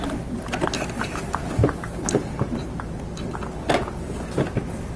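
Small clicks and taps of fingers working a crimp connector onto a toggle switch's spade terminal and handling wires against a plastic toolbox lid. Scattered light ticks, with a sharper knock about four seconds in.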